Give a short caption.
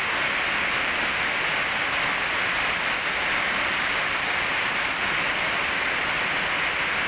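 Heavy rain falling steadily: a loud, even hiss of downpour.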